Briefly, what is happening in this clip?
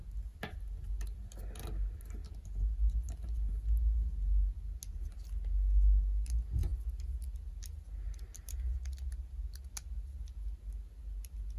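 Plastic joints of a hand-held action figure clicking now and then as it is posed, with scattered sharp clicks at irregular times.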